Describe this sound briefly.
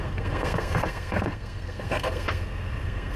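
Infant car seat carrier being set down and latched into its base on the back seat.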